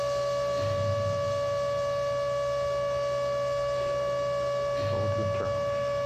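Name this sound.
tone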